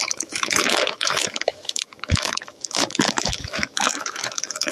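Plastic pasta packet crinkling and crackling in the hands as it is twisted and worked open, a run of irregular crackles.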